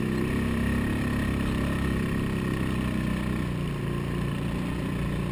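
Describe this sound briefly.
ATV engine running under varying throttle as the quad rides a rough, rocky dirt trail, its note rising and falling.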